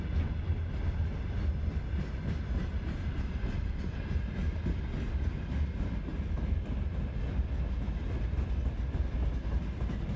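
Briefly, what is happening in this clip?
Freight train wagons rolling past close by: a steady loud rumble of steel wheels on rail, with a continuous clatter of wheels over rail joints and faint steady ringing tones above it.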